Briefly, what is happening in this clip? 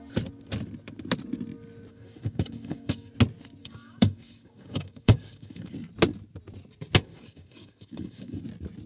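Plastic interior trim around a car's glovebox being handled and fitted: a quick run of sharp clicks, snaps and knocks.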